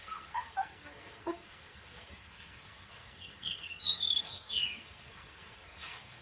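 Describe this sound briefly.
Young puppies squeaking and whimpering as they jostle at their mother's teats to nurse.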